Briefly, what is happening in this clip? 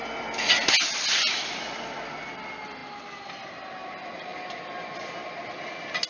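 Diesel-electric road locomotive rolling slowly past at close range, its engine running.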